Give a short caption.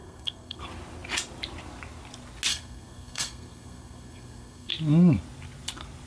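Close-up eating sounds: wet lip smacks and sharp sucking clicks from licking seasoning off fingers, scattered irregularly.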